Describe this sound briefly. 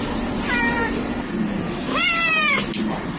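Domestic cat meowing repeatedly for food, about five meows.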